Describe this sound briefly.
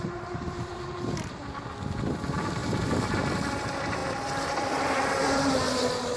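Brushless electric motor of a Pro Boat Miss Geico 29 RC catamaran whining at speed.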